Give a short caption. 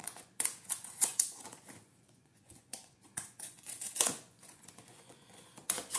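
Paper and a plastic border punch being handled on a table: irregular sharp clicks and short paper rustles.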